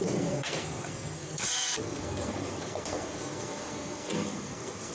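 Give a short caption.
Blow-moulding workshop noise.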